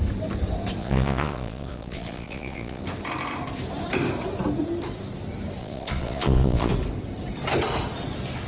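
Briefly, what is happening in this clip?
Rustling and clatter of a handheld camera being carried and handled while walking, with scattered knocks and thumps.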